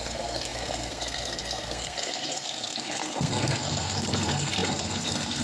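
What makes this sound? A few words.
water tap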